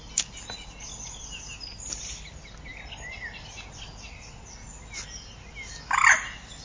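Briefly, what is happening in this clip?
Small birds chirping and singing, many short high chirps overlapping.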